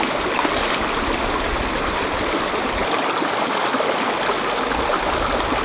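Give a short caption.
Shallow rocky stream running steadily, with small splashes and drips as a freshly caught fish is rinsed in the water.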